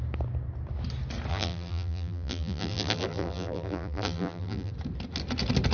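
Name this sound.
anchor bolt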